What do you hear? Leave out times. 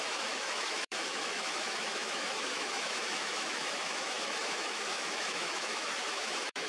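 Water pouring steadily over a small weir waterfall, a dense, even rush. The sound is cut off for an instant a few times.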